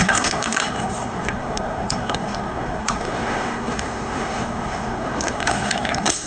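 Hard plastic parts of a RoadBot Lamborghini Murcielago transforming toy clicking and clacking as it is handled and folded. Scattered single clicks come first, then a quick cluster of clicks near the end.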